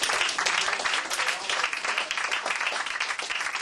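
Audience applauding, dense clapping that eases off slightly toward the end.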